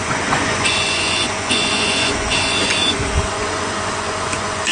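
Stepper motor driven in microstep mode, giving a faint high-pitched whine in three short runs of about half a second each, over a faint steady hum. A single sharp click comes near the end as a DIP switch on the driver board is flicked with a small screwdriver.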